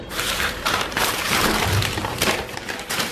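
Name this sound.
paper wrapping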